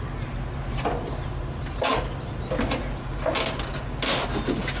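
A string of short clanks and clicks, the loudest about two seconds in, from stepping down a travel trailer's entry steps and taking hold of its manual awning's metal support arm.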